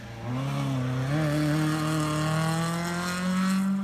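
Race car engine under hard acceleration, getting louder about half a second in and then rising steadily in pitch for about three seconds.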